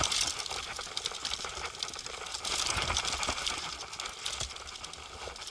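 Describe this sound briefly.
Mountain bike rattling and clattering continuously as it descends a rough dirt and rock trail, heard from a camera mounted on the handlebars, with many irregular knocks as the wheels hit bumps.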